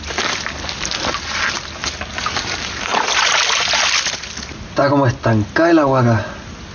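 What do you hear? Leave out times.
Muddy water trickling and sloshing as it runs along a freshly dug drainage trench in soft mud.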